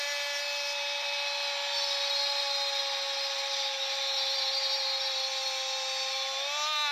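A football commentator's long, drawn-out shout of "gol": one held high note that sags slightly, then lifts and falls away near the end, over stadium crowd noise.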